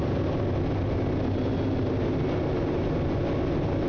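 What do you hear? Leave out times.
KT-1B Wong Bee's turboprop engine and propeller heard from inside the cockpit in flight, over a loud rush of air.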